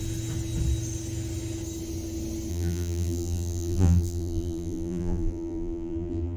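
Interior sound of a Heuliez GX 337 natural-gas city bus under way: a steady engine and drivetrain rumble with a constant hum. A single sharp knock comes about three and a half seconds in, and near the end two short sharp sounds are followed by the engine getting louder.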